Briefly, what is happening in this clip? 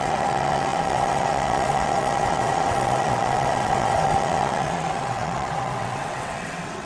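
Electric fans running steadily off a 400 W inverter on a 12 V battery.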